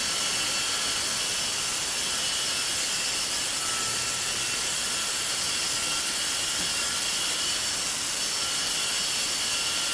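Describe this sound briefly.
Vacuum cleaner running loudly, sucking spilled cornstarch-and-conditioner dough out of carpet.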